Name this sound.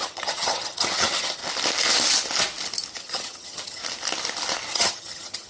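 wrapping paper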